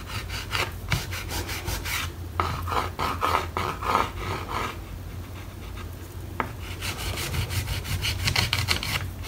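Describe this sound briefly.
Pastel scraping over rough watercolour paper in quick repeated strokes.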